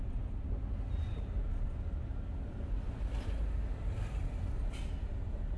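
Car driving through town heard from inside the cabin: a loud, steady, low engine and road rumble, with two short sharp ticks about three and five seconds in.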